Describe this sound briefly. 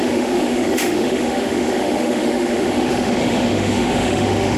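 Steady hum and rush of a running lampworking torch setup.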